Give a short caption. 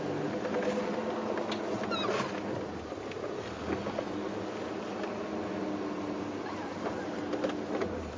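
Open safari vehicle's engine running steadily as it drives slowly along a bush track.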